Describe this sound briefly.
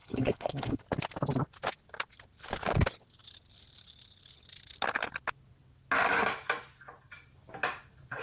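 Handling noise of a Dremel Moto-Saw being turned over and fitted together: a string of irregular plastic knocks, clicks and rattles, with short rustles, against a wooden workbench.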